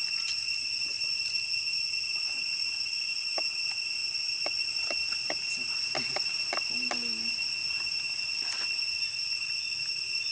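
Steady, high-pitched drone of insects in the woodland, unbroken throughout. Over it come a handful of sharp clicks in the middle, the loudest a little past the middle.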